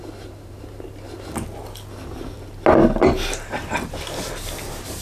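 A white serving bowl of chips set down on a table: two sharp clunks of the dish about three seconds in, with a few faint ticks around them.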